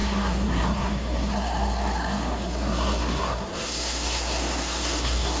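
CNC mill spindle running and flood coolant spraying as a spiral-point tap cuts threads at high speed: a steady machine hum with faint tones under the hiss of the coolant spray. The spray hiss suddenly grows much louder about three and a half seconds in.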